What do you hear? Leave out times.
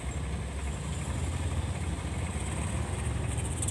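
Steady low rumble of idling engines and passing street traffic heard from inside a stopped truck's cab, with a vehicle horn tooting.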